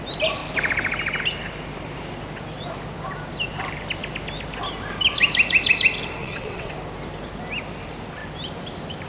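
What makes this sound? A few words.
bird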